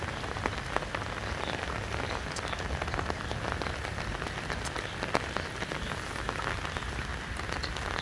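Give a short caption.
Steady rain falling on river water and the wet bank.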